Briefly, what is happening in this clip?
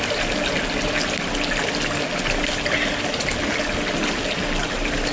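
Water from an inlet pipe pouring and trickling steadily into a liner fish pond, with light rain starting to fall and a few small ticks from drops.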